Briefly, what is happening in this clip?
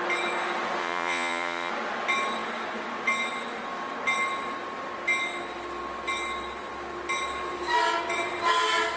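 Metrolink bilevel commuter train approaching and passing close by.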